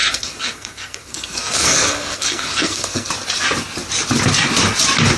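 Two Staffordshire bull terriers play-fighting: quick panting and scuffling, beginning about one and a half seconds in.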